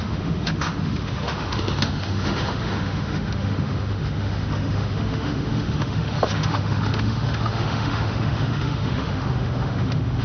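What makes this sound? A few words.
engine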